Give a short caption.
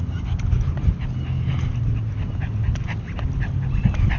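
Footsteps on an asphalt path, heard as a run of short ticks, with a Yorkie terrier panting as it trots along on its leash.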